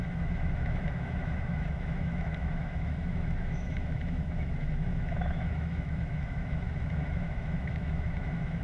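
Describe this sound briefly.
Train running at speed, heard from inside the driving cab: a steady, even rumble with a steady whine held above it.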